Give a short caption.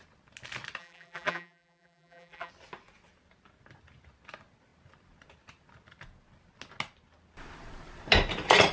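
Thin plastic film crinkling and rustling as it is peeled off a plastic tub of soybean paste, with small irregular plastic clicks as the tub's hinged lid is handled.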